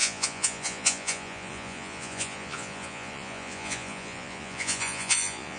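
Egg tapped against the rim of a stainless steel mixer-grinder jar to crack it: a quick run of about six sharp taps, then another cluster of clicks near the end, over a steady background hiss.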